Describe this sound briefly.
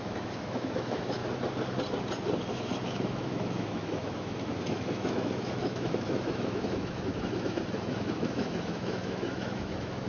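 Flood water rushing steadily, with a faint low hum underneath.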